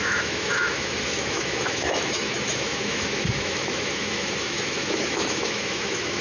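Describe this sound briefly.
Eating by hand from a banana leaf: fingers squeezing and mixing rice, with chewing and lip smacks heard as scattered soft clicks.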